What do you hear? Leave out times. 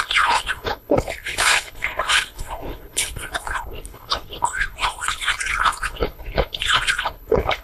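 A person biting and chewing a chunk of dyed frozen ice close to the microphone: dense, irregular crunching that goes on without a pause.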